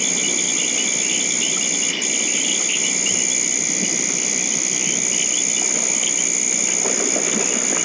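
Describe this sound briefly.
Forest insect chorus.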